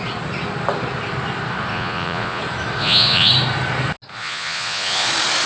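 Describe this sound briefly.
Electric hand drill drilling into the cage's wooden top board.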